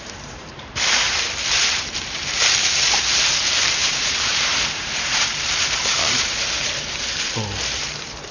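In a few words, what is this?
plastic packaging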